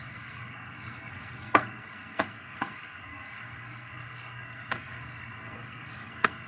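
Metal cooking spoon stirring chicken curry in a metal wok, clinking against the pan five times, the loudest clink just under one and a half seconds in, over a steady faint hiss.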